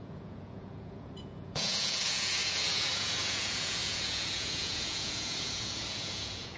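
Loud hiss of compressed air from an automatic plastic sheet bending machine. It starts suddenly about two seconds in, slowly fades, and drops away near the end.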